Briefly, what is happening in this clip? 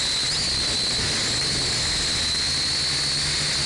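Small quadcopter drone's electric motors and propellers whining steadily at a high pitch, heard through the drone's own onboard camera.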